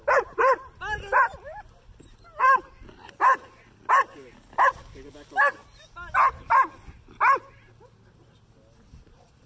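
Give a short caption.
Dutch Shepherd barking at the helper in protection work.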